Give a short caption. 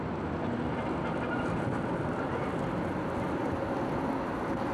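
City road traffic.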